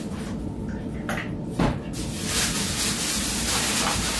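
Kitchen handling noise: a sharp click or knock about two seconds in, with a fainter one shortly before it, over a steady low hum.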